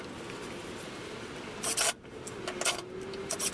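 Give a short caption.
Wooden boards being handled.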